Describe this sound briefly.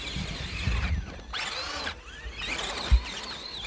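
Whine of the motors and gears of scale RC 4x4 trucks, wavering and rising in pitch as the throttle changes.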